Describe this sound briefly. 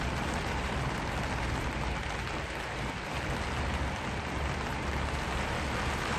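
Steady rain falling on a black vinyl umbrella canopy, heard from underneath as a dense, even hiss of drops on the plastic, with a low rumble beneath it.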